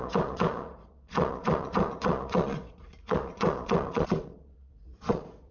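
Kitchen knife slicing a hot green chili pepper on a wooden cutting board: quick runs of blade knocks, about four a second, with short pauses between them. The cutting stops about four and a half seconds in, and one more knock follows.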